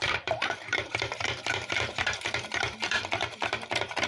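Three raw eggs being beaten by hand in a plastic bowl, the utensil clicking against the bowl in quick strokes, about five or six a second.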